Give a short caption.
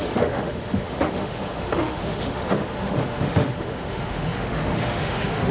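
Steady low machinery hum aboard a docked sportfishing boat, with scattered footsteps and knocks on the deck and wind buffeting the microphone.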